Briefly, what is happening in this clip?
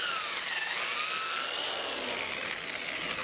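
Corded electric hand drill boring a hole through a wooden bracket held in a vise.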